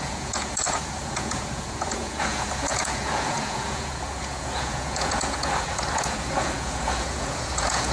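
Small ratchet wrench loosening the bolt on a car battery's negative terminal clamp: faint, irregular metal clicks in short groups.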